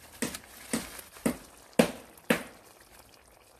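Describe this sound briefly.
A metal fork clinking and tapping against the side of a pot of fish in curry gravy while basting.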